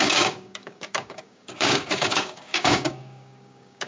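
Mechanical push-button controls of a Panasonic NV3000 portable VHS recorder being pressed: three loud clunks with smaller clicks between them, a short steady hum after the third, and a last click near the end. The deck is not responding to the controls.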